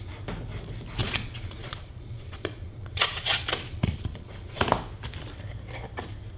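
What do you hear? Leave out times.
Blue painter's tape being pulled from the roll, pressed onto a wood blank and trimmed with a hobby knife.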